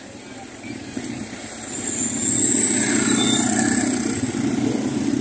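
Small motorcycle or motor scooter riding past close by: its engine hum and a high whine grow louder about two seconds in, are loudest a little after midway, then ease off slightly.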